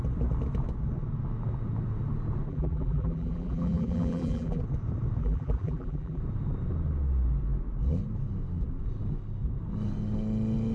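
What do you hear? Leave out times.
2016 VW Golf R's turbocharged 2.0-litre four-cylinder, with a catless downpipe on the stock cat-back exhaust, pulling through the gears.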